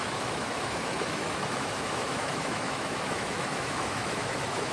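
Stream water rushing steadily over a low weir of river rocks, an even, unbroken rush.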